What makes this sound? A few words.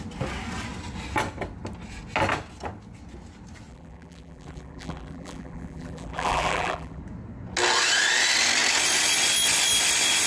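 miter saw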